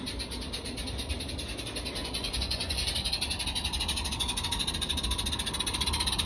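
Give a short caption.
Small live-steam garden railway locomotive running with fast, even exhaust beats and a hiss of steam, getting louder and softer as it travels around the track.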